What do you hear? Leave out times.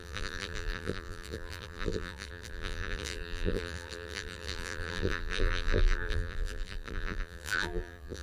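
Skis running through deep powder, heard from a camera on the skier: a steady hiss and low wind rumble on the microphone, broken by frequent irregular clicks and knocks.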